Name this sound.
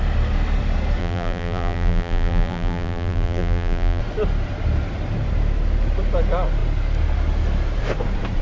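car engine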